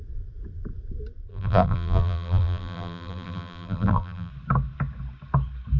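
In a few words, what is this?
kayak paddling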